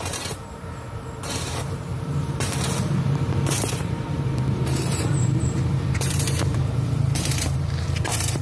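Stick welding on a steel pipe with a Powerhouse 200-amp portable welder: the electrode's arc crackles and sputters in short bursts about once a second, over a steady low hum.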